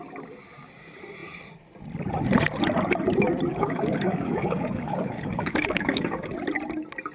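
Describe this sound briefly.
A scuba diver's exhaled bubbles gurgling and rushing from the regulator, in two long bursts.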